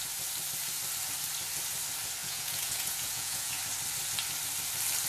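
Crushed shallots and curry leaves frying in hot coconut oil in a kadai: a steady sizzle with a few faint crackles.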